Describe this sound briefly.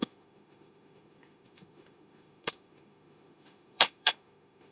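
Cooked shrimp shell being peeled by hand: about ten sharp cracks and clicks, spaced irregularly, with quiet between them.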